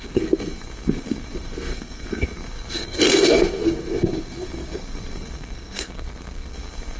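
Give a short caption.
Sewer inspection camera gear being handled.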